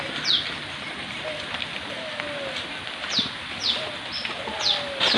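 Birds calling: short, high, falling chirps repeated every half second to a second, with faint low falling notes beneath. A single heavy thump near the end is the loudest sound.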